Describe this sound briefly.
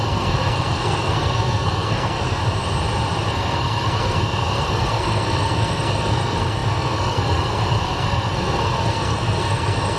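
Steady rush of air and engine drone inside the cockpit of an SZD-51 Junior glider on aerotow, the tug plane's engine running ahead of it, unbroken throughout.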